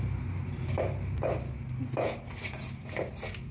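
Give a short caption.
Hands mixing a masala marinade into small fish in a steel bowl: irregular light clinks and taps against the metal bowl as the fish are turned and rubbed. A steady low hum runs underneath.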